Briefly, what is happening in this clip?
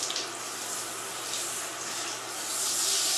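A handheld shower head spraying water onto a wet cat's fur.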